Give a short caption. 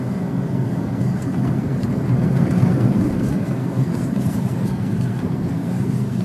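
Steady low hum of a car's engine and tyres heard from inside the cabin as the car drives slowly.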